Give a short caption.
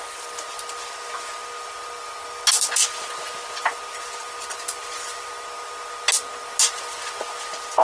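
Snooker balls clicking.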